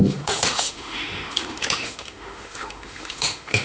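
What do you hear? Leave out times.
Chopsticks and a metal spoon clicking and scraping against steel plates and a soup bowl during eating, in scattered short clinks.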